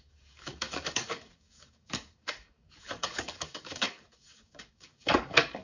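Tarot cards being handled on a table: an irregular run of light clicks, taps and short rustles of card stock, with a louder flurry near the end.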